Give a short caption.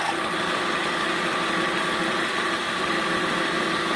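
1954 Monarch 10EE metal lathe running with its spindle turning, a steady high whine.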